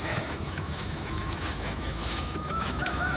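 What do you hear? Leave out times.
Steady, high-pitched drone of insects chirring in tropical grass, unbroken throughout, with a few soft footfalls or rustles in the grass.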